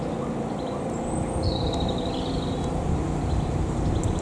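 Steady low outdoor rumble, with a short high bird call about one and a half seconds in and a fainter thin chirp just before it.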